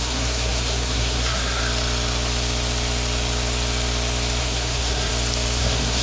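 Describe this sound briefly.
Piper Pacer PA-22/20-135's four-cylinder Lycoming engine and propeller droning steadily in the cabin, throttled back on a short-field landing approach. A few brief clicks sound over the drone.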